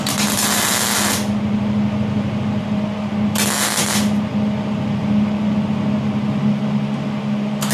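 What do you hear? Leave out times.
Wire-feed welder laying short tack welds on the steel caster mounting plates.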